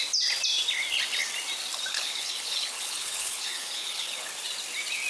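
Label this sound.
songbird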